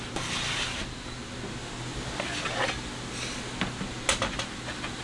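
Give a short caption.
Metal baking trays knocking and clattering as they are handled, sharp irregular clanks over a steady machine hum.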